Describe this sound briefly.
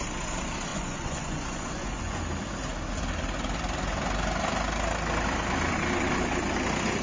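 Diesel farm tractor pulling a heavily loaded sugarcane trolley runs past close by.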